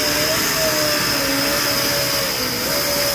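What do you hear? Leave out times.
Sawmill saw cutting hardwood: a steady high whine over a dense hiss.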